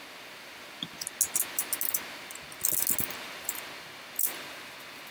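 Typing on a computer keyboard: an uneven run of light keystroke clicks starting about half a second in, then a single sharper click a little past the middle.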